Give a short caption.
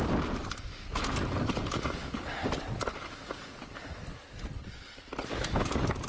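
Mountain e-bike clattering and rattling over a loose, rocky trail: a jumble of knocks and tyre noise over a heavy low rumble.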